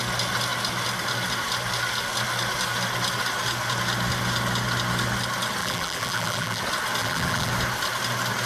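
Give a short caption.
Iseki compact diesel tractor running steadily at working speed, powering a Verti-Drain deep-tine aerator that punches holes in a golf green.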